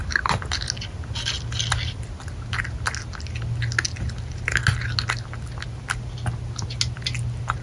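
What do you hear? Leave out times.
A domestic cat eating dry kibble from a wooden dish: faint chewing.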